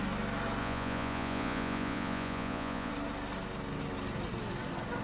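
Walk-behind lawn mower running steadily as it is pushed across grass, an even motor hum.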